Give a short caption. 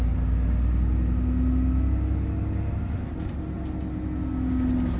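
Alexander Dennis Trident 2/Enviro 400 double-decker bus engine and drivetrain heard from inside the lower deck while under way. A heavy low rumble.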